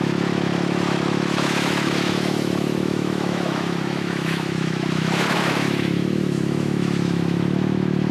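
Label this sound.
engine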